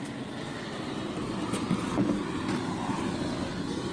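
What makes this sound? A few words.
gas burner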